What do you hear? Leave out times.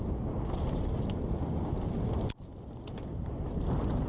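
Helmet-mounted camera audio of a downhill mountain bike at speed on a rocky trail: a steady rush of wind on the microphone over tyre rumble and the rattling and clattering of the bike over stones.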